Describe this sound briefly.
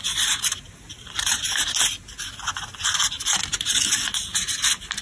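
A small square of origami paper being folded and pinched by hand: faint, irregular crinkling and rustling, with short sharper crackles as the folds are pressed.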